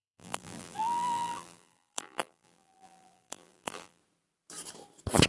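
Newborn baby monkey giving a short, whistle-like coo that rises slightly and then holds about a second in, followed by a fainter, slightly falling coo. A few sharp clicks fall between them, and a louder rustling noise comes near the end.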